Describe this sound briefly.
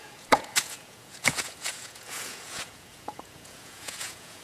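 Hatchet blade chopping into a split log on a stump, shaping a wooden mallet handle.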